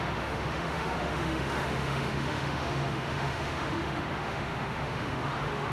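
Road traffic: motor scooters and cars passing on a city street, a steady low engine hum.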